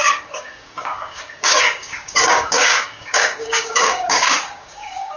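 Metal spoon scraping and clinking against the inside of an aluminium pot as minced pork laab is stirred and mixed: an irregular run of clanks and scrapes, the loudest a little before the end.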